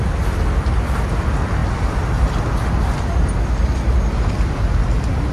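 Steady city street traffic noise: cars running and moving along a busy road, with a deep low rumble underneath.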